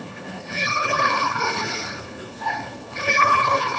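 A high, drawn-out wailing cry heard twice, each about a second or more long and sliding down in pitch, over a low background murmur.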